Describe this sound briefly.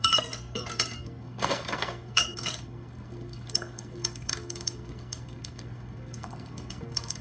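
Ice cubes dropped one after another into two tall glass tumblers, each landing with a sharp clink that rings briefly.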